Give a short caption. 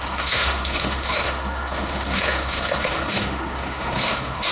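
Crinkling of a clear plastic bag as a packaged squishy toy is gripped and turned in the hands: irregular crackles.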